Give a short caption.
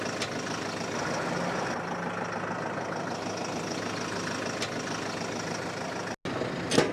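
New Holland tractor's diesel engine idling steadily.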